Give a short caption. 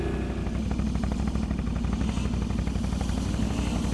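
Can-Am Outlander ATV V-twin engine running and revving up and down as it rides the trail.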